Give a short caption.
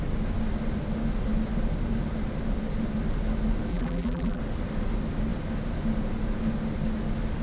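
Shuttle bus cruising at a steady speed.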